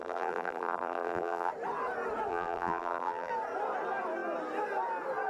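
A large crowd of men shouting and chanting together, many voices overlapping in a continuous din.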